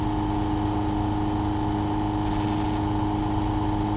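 Bedini SSG motor running steadily at about 1,500 rpm: its magnet rotor spinning past the pulsed coils gives an even, machine-like hum with one strong steady tone.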